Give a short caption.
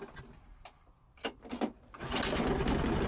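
Freshly primed gasoline push-mower engine being pull-started.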